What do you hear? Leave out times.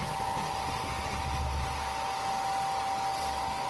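Handheld hair dryer running steadily, a constant rush of blown air with a steady motor whine.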